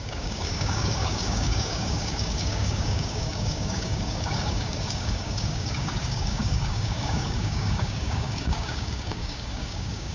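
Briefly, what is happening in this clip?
Dogs splashing as they wade and swim in a pond, under a steady outdoor rumble and hiss, with a sharp tap late on.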